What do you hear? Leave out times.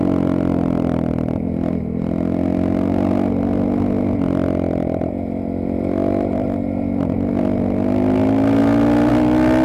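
Geon Dakar GNS300 300 cc enduro motorcycle being ridden. Its engine note climbs steadily under throttle and drops sharply, over and over, as the rider shifts gear or rolls off.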